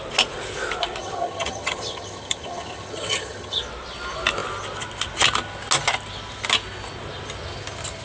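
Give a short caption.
Scattered small clicks and taps as a toy model car is taken apart by hand: plastic seats, interior and chassis parts knock against each other and the tabletop.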